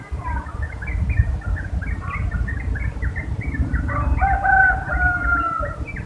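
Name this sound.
rooster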